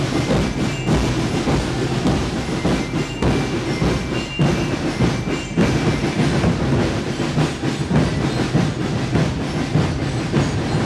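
A marching band playing as it passes close by: drums beating a steady rhythm, with the band's instruments carrying a tune over them.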